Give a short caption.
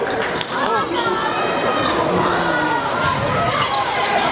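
Live basketball game in a gym: a ball being dribbled on the hardwood court and sneakers squeaking, under crowd voices.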